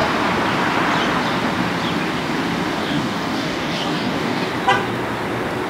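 Steady street traffic noise, with one short car horn toot about four and a half seconds in.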